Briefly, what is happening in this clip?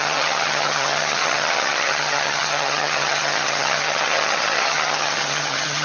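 Aircraft engines running during catapult launches on a carrier flight deck, a loud steady rushing roar.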